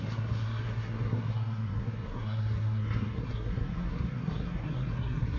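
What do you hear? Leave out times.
An engine running steadily at a low, even pitch.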